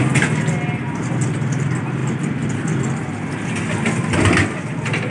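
Domestic pigeons cooing faintly, with one brief louder noise about four and a half seconds in.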